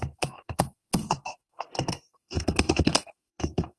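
Typing on a computer keyboard: quick, irregular runs of key clicks broken by short pauses.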